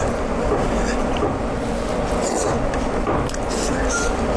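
Close-up wet chewing and smacking of braised pork belly, with irregular soft clicks from the mouth and chopsticks over a steady background hiss.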